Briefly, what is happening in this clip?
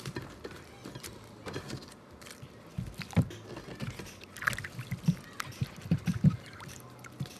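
Water splashing and trickling as lemongrass and other herbs are washed by hand in a bowl of water.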